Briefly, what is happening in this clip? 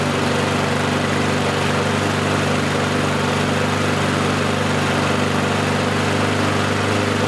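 Briggs & Stratton single-cylinder lawnmower engine running steadily on its own.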